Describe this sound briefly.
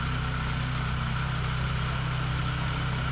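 Walk-behind rotary tiller's small engine running steadily under load as its tines churn the soil.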